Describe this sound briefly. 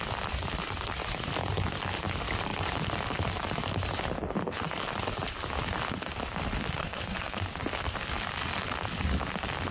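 Heavy monsoon downpour: a dense, steady rush of rain hitting wet ground, full of fine drop ticks.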